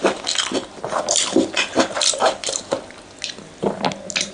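Close-up eating sounds: mouth chewing fried flat rice noodles, with a fork and spoon clicking and scraping in a styrofoam food box, as a string of irregular short clicks and smacks.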